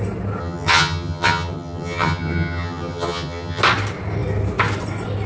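Kitchen knife chopping vegetables by hand on a cutting board: about seven sharp, irregularly spaced knocks of the blade on the board, over a steady low hum.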